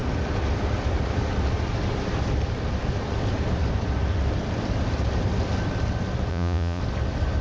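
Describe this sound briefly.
Passenger ferry's engines and propellers running steadily as the ship pulls away from the quay, a constant low rumble with propeller wash churning the water alongside.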